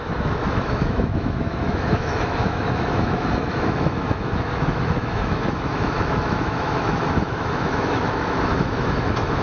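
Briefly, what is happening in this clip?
A seiner's engine and deck machinery running steadily.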